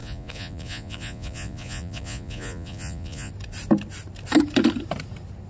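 Trigger spray bottle squirted rapidly onto a plastic ATV airbox, several squirts a second, stopping near the end. A few louder knocks come shortly before the spraying stops.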